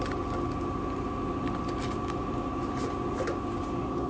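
Dollar bills rustling as they are pulled by hand from a bill changer's stacker box and dropped onto a pile, a few soft papery clicks over a steady mechanical hum.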